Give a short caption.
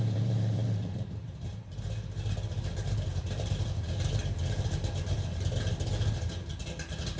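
A classic American car's engine idling with a deep, steady exhaust note. The idle steps up and down a few times.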